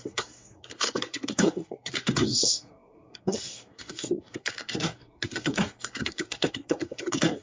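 Typing on a computer keyboard: a fast run of key clicks in several bursts with short pauses between, stopping shortly before the end.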